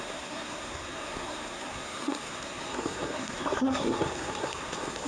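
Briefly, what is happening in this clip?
Underwater sound on a coral reef: a faint steady hiss with scattered sharp clicks and a few muffled thumps.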